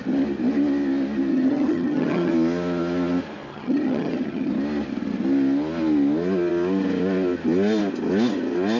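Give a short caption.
Beta 250RR two-stroke dirt bike engine revving up and down under constant throttle changes.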